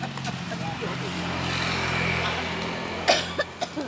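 A motor vehicle passing on the road, its engine noise swelling and fading about halfway through, under faint chatter. Two short sharp sounds near the end.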